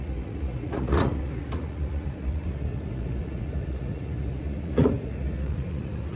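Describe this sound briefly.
A GE stackable washer, set to spin but not draining, running with a steady low hum, with sharp clicks and knocks scattered through; the first several come in quick succession as a flat blade pries at the tabs of the cabinet panel.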